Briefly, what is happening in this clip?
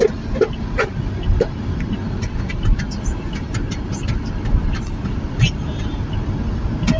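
Road noise inside a moving car on a highway: a steady low rumble of tyres and engine, with scattered small clicks and a few louder low thumps early on.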